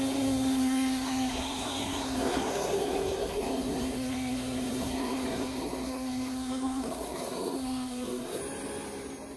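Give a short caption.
Handheld motorised rotary brush running steadily with a held motor hum as its bristle drum spins against artificial turf, brushing up the matted pile.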